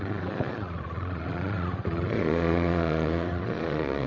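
KTM Duke 390's single-cylinder engine pulling at low speed off-road, revving harder and louder about one and a half seconds in.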